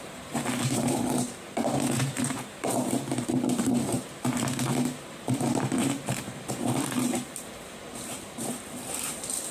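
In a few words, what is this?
slate pencil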